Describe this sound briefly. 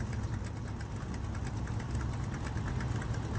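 A car engine idling with a steady, even pulse.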